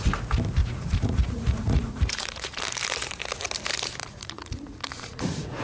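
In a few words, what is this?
pencil tapping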